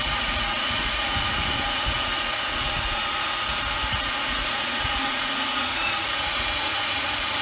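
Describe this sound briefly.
Cordless drill held in a magnetic drill base, running steadily as its bit bores into the steel wall of a gun safe.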